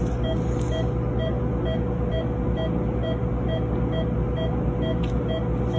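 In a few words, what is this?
patient monitor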